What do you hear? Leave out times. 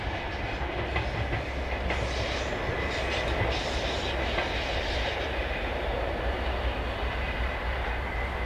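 HST test train with Class 43 diesel power cars passing through at speed: engine noise and a low rumble with wheels clicking over the rail joints.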